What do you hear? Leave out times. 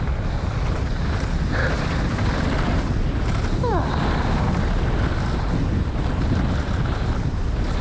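Wind buffeting the rider-mounted camera microphone during a fast downhill mountain bike descent, a loud, steady rushing noise.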